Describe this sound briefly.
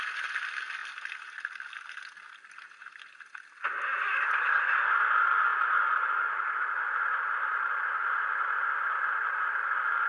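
Sound decoder in a Hornby Class 153 Sprinter model playing a recorded diesel railcar engine through its small, thin-sounding speaker. The engine runs steadily.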